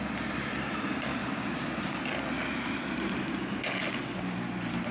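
Male blackbucks clashing horns: a few sharp, woody clacks, the loudest about four seconds in, over a steady low hum.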